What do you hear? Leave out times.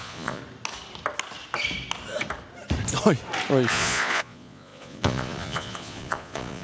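Celluloid-type table tennis ball clicking back and forth between rubber-faced bats and the table in quick rallies, with brief pauses between points.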